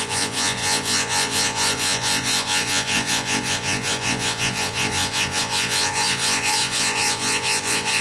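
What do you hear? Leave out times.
The 200-grit diamond stone of a Wicked Edge Generation 3 Pro sharpener is scrubbed rapidly back and forth along one side of a clamped knife blade, giving an even, rhythmic rasp of abrasive on steel. This is the coarse-grit stage on one side, meant to raise a burr on the edge.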